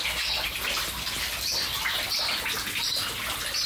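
Garden water feature trickling and splashing, with small irregular splashes a few times a second.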